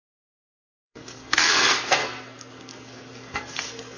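A packed cardboard box being handled, after about a second of dead silence. A loud scraping rush lasts about half a second, followed by a knock and a couple of light clicks, over a steady low hum.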